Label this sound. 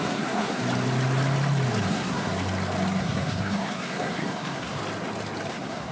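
pouring water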